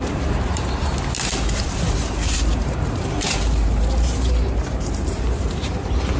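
Scissors snipping through a squash vine stem, giving a few sharp clicks, with leaves and vine rustling as the long squash is pulled free, over a steady low rumble.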